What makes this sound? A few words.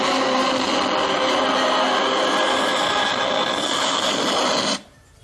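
loudspeaker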